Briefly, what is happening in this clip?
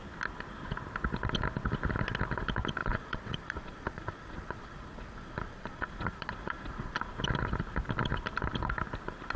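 Dense, irregular clicking and knocking, like a camera and its mount rattling with the jolts of moving along a rough road.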